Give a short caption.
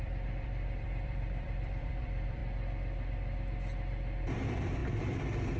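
Farm tractor engine running steadily, heard from inside the cab as a low drone while it pulls a grain cart beside a combine.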